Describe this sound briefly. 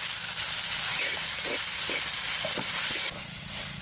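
Tomatoes and onions frying in a clay pot, sizzling, while a metal spoon stirs and scrapes against the pot.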